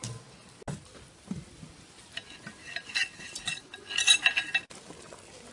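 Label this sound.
dishes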